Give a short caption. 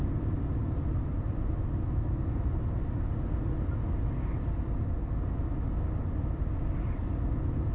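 Car driving at a steady speed: a constant low rumble of engine and tyre noise on the road, with a few faint small ticks.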